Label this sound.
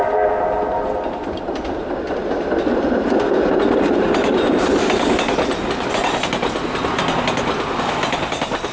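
steam locomotive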